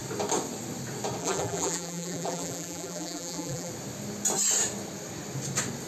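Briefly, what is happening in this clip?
Metal spatula and steel utensils knocking and clinking against a pan and plates in irregular clatters.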